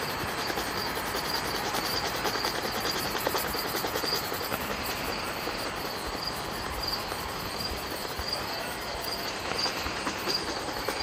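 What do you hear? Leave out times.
Crickets chirping in a steady, even pulse.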